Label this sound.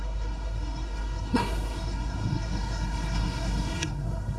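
diesel locomotive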